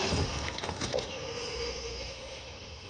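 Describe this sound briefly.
Maine Coon cat meowing.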